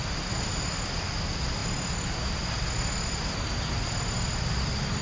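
Insects calling: a steady high buzz with a higher tone that pulses on and off about once a second, over a low rumble.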